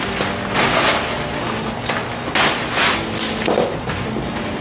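Plastic bag crinkling and rustling as a padded kayak seat backrest is pulled out of it, with a few sharp clicks about three and a half seconds in.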